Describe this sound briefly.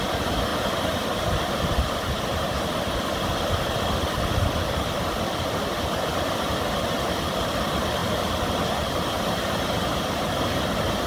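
Steady rush of river water pouring over a weir, an even noise with a low rumble underneath.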